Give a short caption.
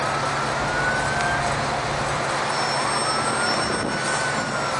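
Fire trucks driving slowly past in a line, their engines making a steady low drone.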